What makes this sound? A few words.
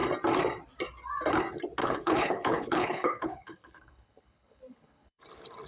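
spoon stirring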